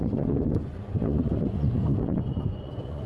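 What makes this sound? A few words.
compressed air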